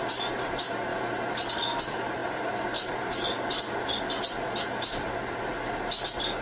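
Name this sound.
owl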